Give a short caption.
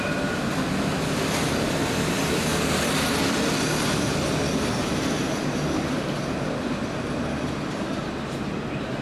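Electric low-floor street trams rolling past close by on street track.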